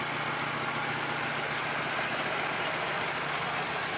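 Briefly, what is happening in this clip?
Gasoline engine of a Wood-Mizer LT15 portable bandsaw mill running steadily.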